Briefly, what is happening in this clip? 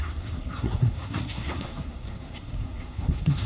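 Wood fire crackling and popping in a burn barrel, with scattered sharp clicks.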